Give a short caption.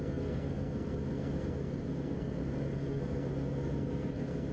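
Skyranger Classic microlight's engine and propeller running steadily, heard from inside the cockpit in flight.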